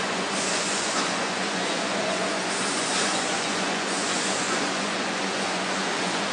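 Bottle-turner conveyor line running: plastic milk jugs sliding and knocking along the slat conveyor and through the star-wheel turner, a steady mechanical clatter over a constant low hum.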